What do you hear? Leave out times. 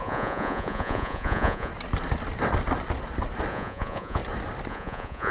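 Mountain bike ridden over a rough trail: a continuous rattle and rumble of tyres, chain and frame, with wind on the microphone. Short high squeals come several times, and a few sharp knocks.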